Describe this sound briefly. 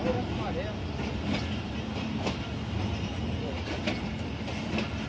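A Pakistan Railways passenger train's coaches rolling past along a platform, with a steady rumble and the clack of wheels over rail joints.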